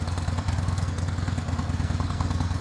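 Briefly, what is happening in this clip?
2005 Harley-Davidson Softail's Twin Cam 88B V-twin engine idling steadily.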